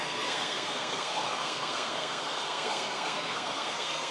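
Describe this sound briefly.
Handheld gas blowtorch burning with a steady, loud hiss as its flame sears the outside of a rib roast.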